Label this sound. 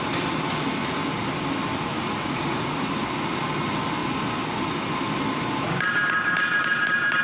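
hammer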